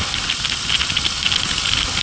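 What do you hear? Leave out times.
Yamaha Ténéré 700's parallel-twin engine running at low speed on a gravel track, with many small clicks and rattles from the tyres over loose stones.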